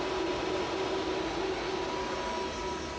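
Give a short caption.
Takamaz X-10 CNC lathe running: a steady machinery hum and hiss with a thin, even whine.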